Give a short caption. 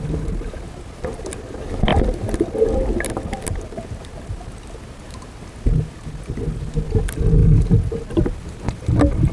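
Underwater sound of a diver moving through the sea.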